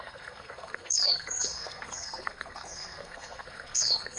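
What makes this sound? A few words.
white-eye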